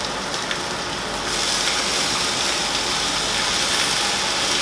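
Rabbit meat and vegetables sizzling in a hot frying pan on a gas hob, the sizzle growing louder about one and a half seconds in as Worcestershire sauce is splashed into the pan.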